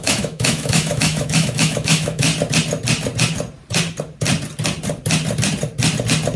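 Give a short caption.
Olympia de Luxe portable manual typewriter being typed on.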